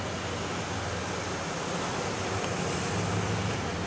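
1969 Ford Galaxie 500XL's 429 cubic-inch Thunderjet V8 running as the car drives past, a steady low engine drone inside a loud rushing noise, growing a little louder as the car comes close.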